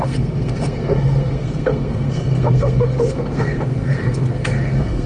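Young roosters clucking softly in short calls, with scattered sharp clicks; the loudest click comes near the end.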